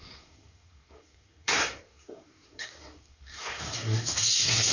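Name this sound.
water stream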